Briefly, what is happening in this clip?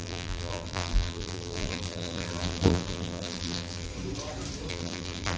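Garlic butter and sauces sizzling in pans on a gas stove.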